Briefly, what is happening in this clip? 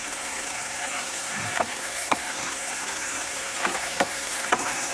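Small aerator pump running steadily in a plastic bait bucket, with a continuous hum and splashing water. About half a dozen short knocks and splashes as a dip net is worked through the bucket after a shad.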